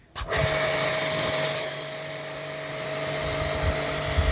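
Orion Superjet 100S pressure washer spraying through a 40-degree fan tip: a steady motor and pump whine under the hiss of the water jet. It is quiet at first, with the trigger let go, and the machine and spray start again about half a second in.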